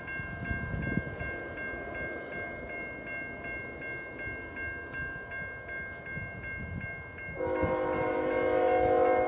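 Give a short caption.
Grade-crossing warning bell ringing steadily.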